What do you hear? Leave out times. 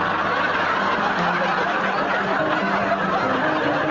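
Studio audience laughing loudly and steadily, many voices together, with no break.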